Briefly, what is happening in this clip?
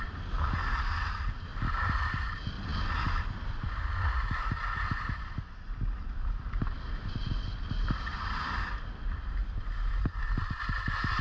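Skis carving quick turns down groomed corduroy snow.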